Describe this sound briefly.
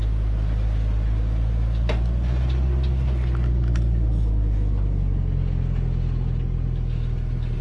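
Engine of a Hoa Mai truck overloaded with acacia logs, running low and steady as it crawls down a rutted dirt forest track.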